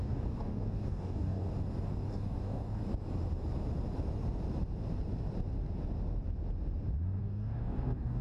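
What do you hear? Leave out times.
Car engine being driven hard on a snowy track, its pitch climbing and dropping several times with throttle and gear changes, over steady road and wind noise.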